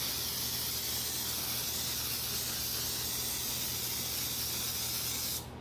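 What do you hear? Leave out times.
Aerosol can of headliner spray adhesive hissing in long sprays, stopping briefly between passes.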